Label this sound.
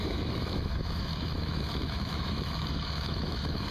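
tractor engine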